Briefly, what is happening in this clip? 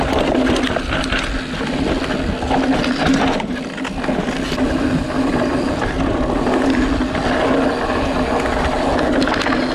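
Scott Spark 960 full-suspension mountain bike (CYC Photon electric conversion) descending a rough dirt trail: tyres rumbling and crunching over the dirt, with chain and frame clattering and sharp knocks over bumps and roots. A steady hum runs underneath.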